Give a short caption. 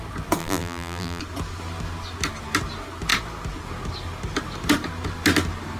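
Small screwdriver turning screws in the plastic housing of a laptop cooler's turbine fan: scattered sharp clicks and ticks of metal on plastic.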